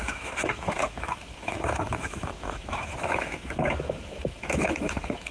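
Hands handling paper and packaging: irregular rustles, light taps and small knocks, with a run of louder clicks near the end.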